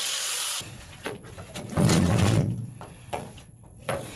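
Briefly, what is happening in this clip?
Corded angle grinder running against rusty sheet steel of a car floor pan and bracket.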